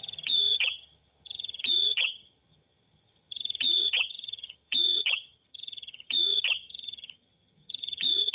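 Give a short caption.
Prenjak kepala merah (ashy tailorbird) calling.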